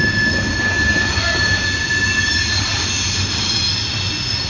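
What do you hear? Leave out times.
Loaded coal hopper cars rolling past on the rails.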